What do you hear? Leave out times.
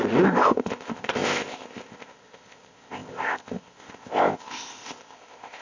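Rustling and handling noises in several short, irregular bursts.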